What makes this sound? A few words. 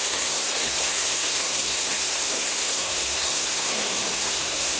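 small waterfall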